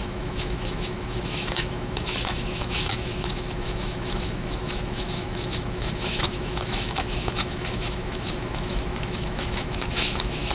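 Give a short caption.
Basketball trading cards being handled: cards slid, flipped and sorted.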